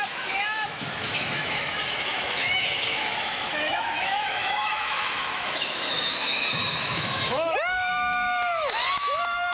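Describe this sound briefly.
Indoor volleyball rally in a large gym: the ball struck again and again, sneakers squeaking on the court floor, and players and spectators calling out.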